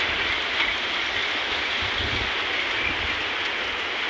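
Rain falling steadily, a faint, even hiss with a few light drop ticks.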